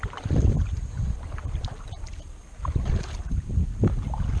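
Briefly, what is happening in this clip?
Kayak paddle strokes in calm water: the blades dipping and pulling, with dripping splashes coming off them, over a low wind rumble on the microphone that swells several times.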